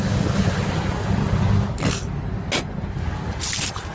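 Engine of a Ford SUV running as it rolls slowly up close, a steady low rumble under a noisy outdoor wash, with a few short scuffs partway through.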